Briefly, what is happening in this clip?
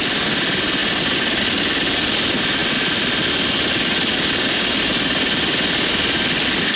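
Pneumatic rivet gun hammering a red-hot steel rivet through the spoke and hub of a steel tractor wheel.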